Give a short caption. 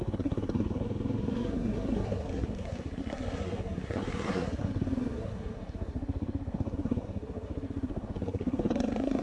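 Dirt bike engine running under way on a sandy trail, its revs rising and easing, with several brief rushes of noise over it.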